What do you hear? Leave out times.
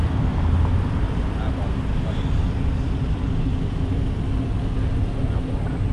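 Street traffic noise.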